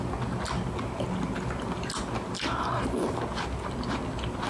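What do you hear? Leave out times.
Close-up eating sounds of creamy fruit salad: soft wet chewing and mouth sounds, broken by a few sharp clicks.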